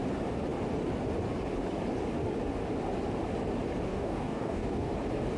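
River water rushing steadily over rocks in shallow rapids, a continuous low rushing noise.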